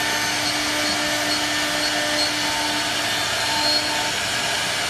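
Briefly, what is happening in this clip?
CNC router spindle cutting a floral relief into a wooden door panel.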